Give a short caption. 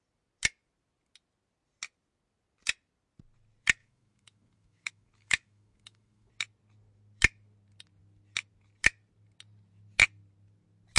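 Grayman SATU titanium frame-lock folding knife flicked open and closed over and over.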